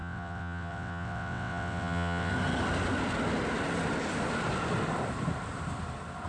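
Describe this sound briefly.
KiHa 25 diesel railcar passing close by, its engine running and its wheels rolling on the rails.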